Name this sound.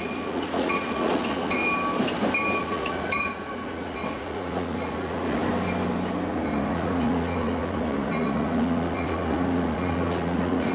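passenger train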